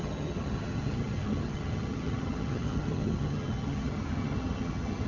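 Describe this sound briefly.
Kubota L3302 tractor's three-cylinder diesel engine running steadily under load, driving a rear rotary cutter through tall overgrown grass and brush.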